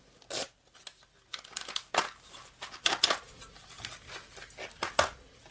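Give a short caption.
An Esbit folding steel pocket stove being unpacked and set up on a wooden table: fabric rustling and a run of light metal clicks and clatters.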